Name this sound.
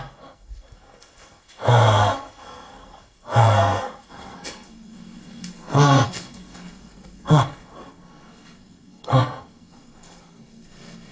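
breathing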